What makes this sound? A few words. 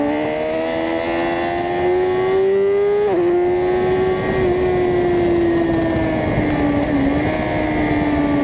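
motorcycle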